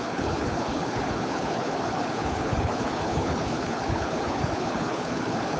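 Duck curry sizzling and bubbling steadily in a wok as the meat is fried down with its spices. A few soft knocks come around the middle as a glass lid is set on the wok.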